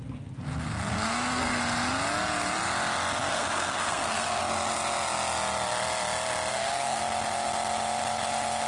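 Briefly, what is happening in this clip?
Mud-racing trucks' engines revving hard through a mud pit.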